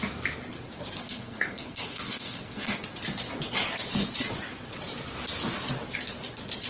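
Two small dogs play-fighting on a hard floor: a quiet, busy patter of claws clicking and scrabbling, with a few brief faint vocal sounds from the dogs.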